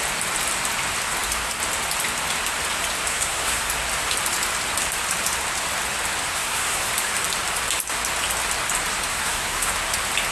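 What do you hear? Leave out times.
Steady light rain, an even hiss with scattered sharp ticks of individual drops.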